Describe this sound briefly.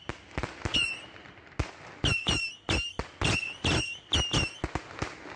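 Fireworks exploding overhead: scattered booms that echo.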